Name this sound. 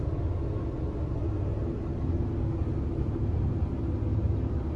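elevator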